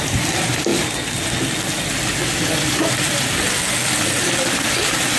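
Chopped tomatoes, green chillies and spring onion greens sizzling steadily in oil in a nonstick pan as they are stirred with a silicone spatula, with a few short scrapes of the spatula along the way.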